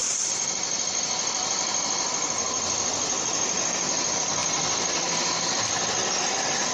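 Hong Kong Light Rail vehicle passing close on street-level track: a steady rumble of wheels on rails and running gear that builds slowly as it goes by, with a thin high squeal over it.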